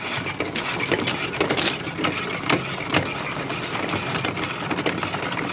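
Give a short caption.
Swivel trailer tongue jack being hand-cranked.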